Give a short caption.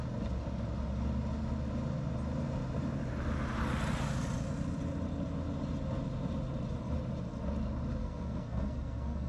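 Heavy diesel engines of earthmoving machines running steadily.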